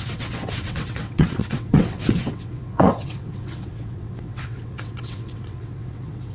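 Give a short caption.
Gözleme dough being rolled out thin with a rolling pin: soft rubbing and rolling strokes, broken by a few sharp knocks.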